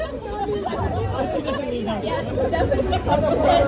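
Background chatter of people talking, with the voices indistinct and fairly quiet.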